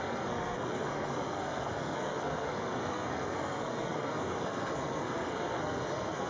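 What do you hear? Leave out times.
The Falls of Dochart rushing over flat rock ledges and through rapids: a steady, even rush of water with no break.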